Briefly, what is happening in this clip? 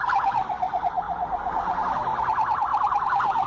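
Police car siren sounding a fast warble that holds steady in pitch.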